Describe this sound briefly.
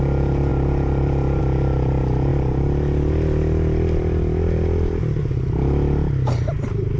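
Dirt bike engine running steadily as the bike rides a leafy dirt trail.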